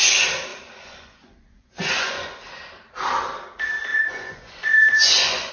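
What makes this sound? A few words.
breathing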